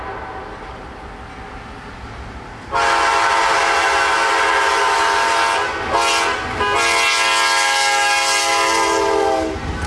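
CSX diesel locomotive's air horn sounding the grade-crossing warning: a long blast, a short one and a final long blast held until the engine reaches the crossing, each a steady chord of several notes. Before the horn starts, about two and a half seconds in, the approaching train's quieter rumble.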